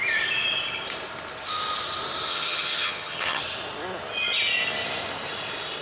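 A young barred owl gives a long, high call about one and a half seconds in, lasting over a second. It is the kind of begging call a fledgling makes to its parent for food. Shorter whistled bird notes come before and after it.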